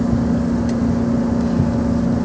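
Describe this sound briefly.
Cabin noise of an Embraer ERJ-145XR taxiing: a steady hum from its rear-mounted Rolls-Royce AE3007 turbofans at idle, over a rough rumble from the landing gear rolling on the taxiway.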